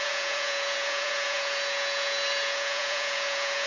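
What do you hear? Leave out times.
Dremel rotary tool running with a steady whine, its abrasive cut-off wheel grinding a steel scratch stock cutter blade to shape.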